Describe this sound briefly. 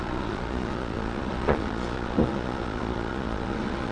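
Steady droning background noise.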